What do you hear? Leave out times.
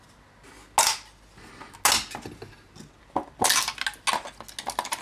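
Hard plastic 3D-printed parts clacking and snapping, about eight sharp knocks at uneven intervals, as they are pulled off a flexible printer build plate and set down on the desk.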